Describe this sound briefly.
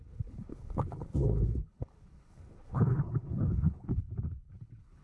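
Water sloshing and splashing around a waterproof camera as it moves between underwater and the surface, with muffled rumbling and gurgling and several louder splashes as a speared snapper is brought up and handled at the surface.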